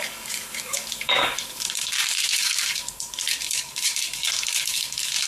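Hands in rubber gloves handling a clear tube and small parts: a sharp clink about a second in, then a quick run of crinkling and rustling.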